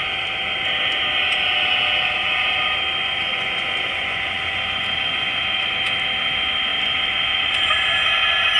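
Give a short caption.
HO-scale model train running on the track: a steady high-pitched mechanical whir from the locomotive's motor and gearing, with a few faint clicks.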